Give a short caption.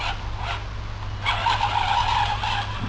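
Small electric walking robot (Theo Jansen–style linkage walker, driven by DC motors through an H-bridge) running.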